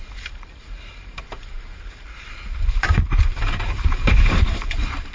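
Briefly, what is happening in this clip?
A plastic whitewater kayak and its paddle being handled and carried over leaf litter and rocks.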